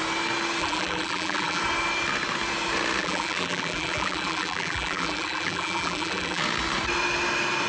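Electric hand mixer running at one steady speed, its twin wire beaters whisking thick cake batter of flour, eggs and milk in a bowl, with occasional clicks as the beaters knock the bowl. It is switched off near the end and its hum winds down.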